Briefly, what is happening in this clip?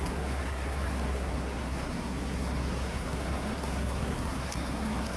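Steady low hum of an idling pickup truck engine under a hiss of falling snow, with scattered small ticks.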